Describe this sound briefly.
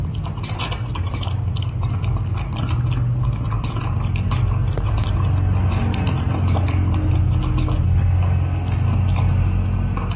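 A young macaque drinking milk from a small carton through a straw: small wet mouth sounds of sucking and chewing on the straw, with scattered light clicks and crackles of the carton in its hands, over a low steady hum.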